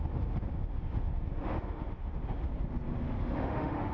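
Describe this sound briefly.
Corvette V8 engine pulling hard and backing off over and over, its pitch rising and falling as the car accelerates and slows through an autocross course, under heavy wind buffeting on the microphone.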